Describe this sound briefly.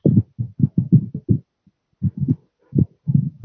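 Pen or stylus tapping on a writing tablet during handwriting: an irregular run of short, soft, low knocks.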